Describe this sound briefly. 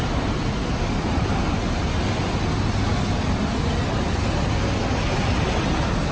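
Steady background noise: a constant low hum with an even hiss over it, like city traffic ambience, with no distinct events.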